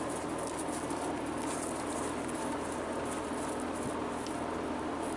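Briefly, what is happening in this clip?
Australian Shepherd puppies playing: light pattering and scuffling of small paws with a few faint clicks, over a steady background noise.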